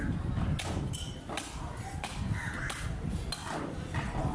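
A knife cutting into a large snapper's head on a wooden block, with sharp clicks and knocks as the blade strikes bone, five or six strikes about a second apart.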